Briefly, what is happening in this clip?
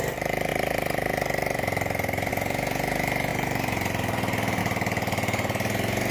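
Small engine of a homemade 4x4 mini jeep running steadily at idle.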